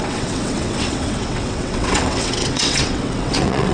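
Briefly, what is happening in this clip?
A glass entrance door being opened: a few light clicks.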